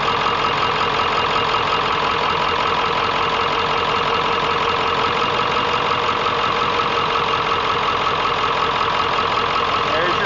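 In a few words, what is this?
diesel engine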